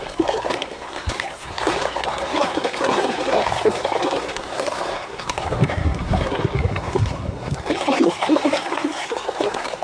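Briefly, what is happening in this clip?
Shallow water at the edge of a lake trickling and splashing irregularly, with many small splashes.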